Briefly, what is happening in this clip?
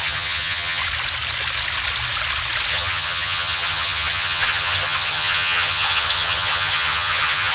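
Pondless waterfall: water spilling steadily down stacked flat stone ledges in a continuous trickling, splashing rush.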